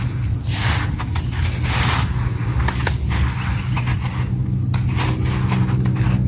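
Sesame seeds rustling and scraping against a plate as dough balls are rolled through them by hand, in short bursts with a few light clicks, over a steady low hum.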